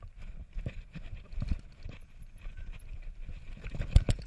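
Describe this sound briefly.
Charge Blender mountain bike rattling and knocking as it is ridden fast over a bumpy dirt singletrack, with tyre noise on the ground and low wind rumble.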